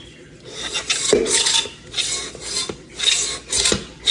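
Pampered Chef hand-pumped batter mixer mixing cake batter: the plunger is worked up and down through the batter in the plastic jar, giving a rhythmic run of scraping strokes about twice a second from about a second in, with a sharp plastic knock on some strokes.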